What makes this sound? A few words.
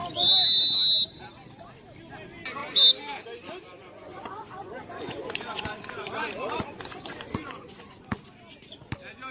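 basketball game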